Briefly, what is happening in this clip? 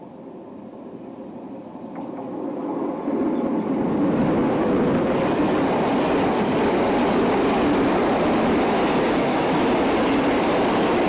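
Freight train of covered wagons approaching and passing close by.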